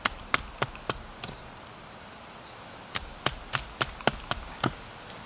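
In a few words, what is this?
tapping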